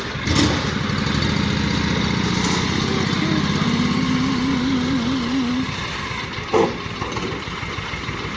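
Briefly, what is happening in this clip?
An engine running steadily at low revs while the Bren gun carrier hull is moved.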